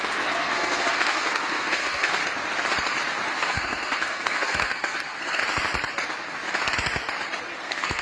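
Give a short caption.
Sustained automatic gunfire, many shots fired in rapid strings from several weapons at once.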